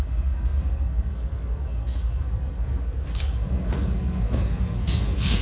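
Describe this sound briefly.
GE B40-8 diesel locomotive running past, its 16-cylinder engine's low rumble growing louder as it nears.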